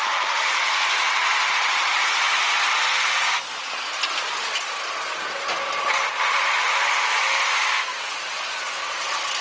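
Heavy Russian six-wheel-drive army truck's diesel engine working hard as the truck ploughs through deep snow and slush, easing off twice and coming back up to full power.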